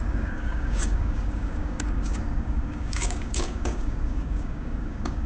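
Knife cutting a fillet off the frame of a skinned horse-face filefish (umazura). The blade gives a handful of sharp clicks and scrapes against the bones and the wooden board, most of them about three to four seconds in, over a steady low background hum.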